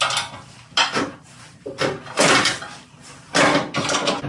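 Steel plow parts clanking and scraping against each other as the plow is fitted back onto its frame mount: several separate metal knocks, with a scrape about two seconds in and the loudest clank about a second after it.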